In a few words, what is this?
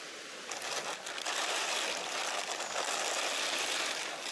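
plastic sheeting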